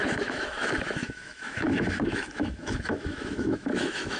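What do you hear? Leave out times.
Handling noise from a camera being carried and set down: its microphone rubs and knocks against hands, clothing and surfaces in a dense run of irregular scrapes and bumps.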